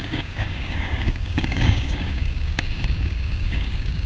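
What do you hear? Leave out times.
Wind rushing over the microphone of a hand-held camera in paraglider flight: a steady low rumble with a hiss.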